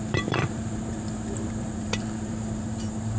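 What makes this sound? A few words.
tools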